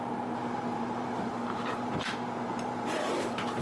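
Handling of a clear acrylic quilting ruler and a quilted fabric block on a cutting mat: a single tap about halfway, then a short rustling scrape and a couple of light taps near the end, over a steady low room hum.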